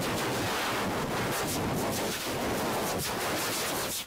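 Harsh, heavily distorted audio at constant full loudness: a dense noise with no clear tones. It is a meme logo soundtrack overdriven by video-editor effects.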